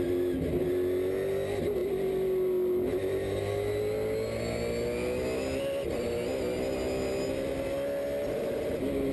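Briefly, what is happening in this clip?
Trans Am race car's V8 engine heard from inside the cockpit at racing speed. Its note climbs under acceleration and drops back as the driver lifts and downshifts for corners, several times over, with steady wind and road noise underneath.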